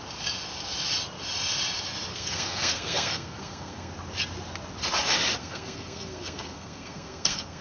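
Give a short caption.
Metal shovel blade scraping and digging in gritty garden soil, a series of short rasping scrapes at irregular intervals.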